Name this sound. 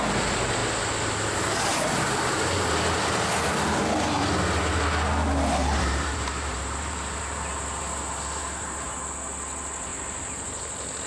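vehicle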